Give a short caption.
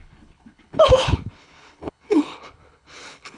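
A toilet stall door pushed open in a small tiled room, with several loud knocks and bangs.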